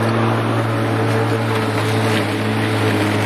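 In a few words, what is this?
lawn mower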